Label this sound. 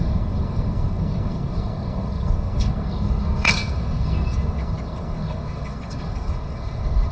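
baseball bat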